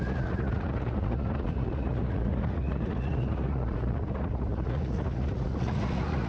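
Wind buffeting the microphone over the steady rumble of a steel roller coaster train running along its track, heard from a seat on the moving train.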